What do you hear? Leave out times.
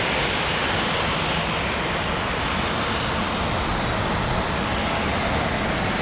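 Jet airliner engines.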